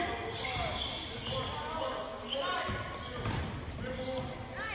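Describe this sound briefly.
Basketball game sounds in a gymnasium.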